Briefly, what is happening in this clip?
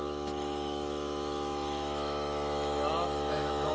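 Ryobi 18-volt cordless portable air compressor running with a steady motor hum.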